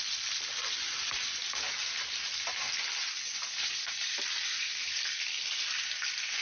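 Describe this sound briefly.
Chunks of pork sizzling in oil in a frying pan on a portable gas burner, being stir-fried first before the kimchi goes in, turned with a silicone spatula that gives a few light clicks against the pan.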